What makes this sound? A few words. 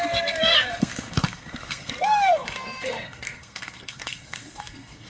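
shouting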